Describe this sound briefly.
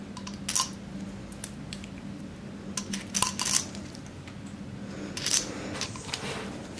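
Light metal clicks and clinks, coming in small clusters, from a small precision screwdriver set being handled as a bit is picked out and fitted into the handle.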